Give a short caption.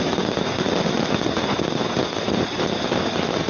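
Heavy rain falling on a tent and tarp, a dense, steady crackle of drops hitting the fabric.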